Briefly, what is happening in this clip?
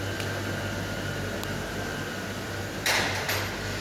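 Steady low mechanical hum.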